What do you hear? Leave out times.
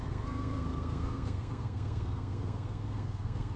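Motorcycle engine running steadily at an even speed while riding.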